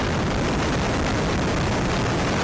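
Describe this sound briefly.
Loud, steady rush of wind over the onboard camera's microphone and tyre-on-tarmac noise from a small battery-electric Greenpower race car travelling at speed, with no engine note.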